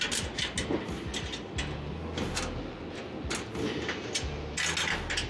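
Metallic clicks and clinks of hand tools on the fittings of a jet engine's bleed-air duct as one of its support rods is undone, in irregular flurries, loudest about five seconds in.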